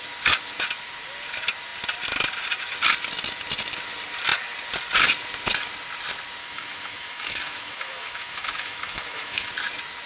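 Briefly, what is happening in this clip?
Fast-forwarded clatter of hand assembly of a sheet-steel blast cabinet: quick clinks and rattles of bolts, nuts and small hardware against the metal panels, with scattered sharp clicks and knocks. The sped-up sound is thin and high, with hardly any low end.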